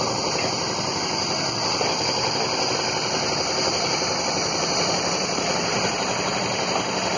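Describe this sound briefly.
Construction-site noise: an engine running steadily under a constant hiss.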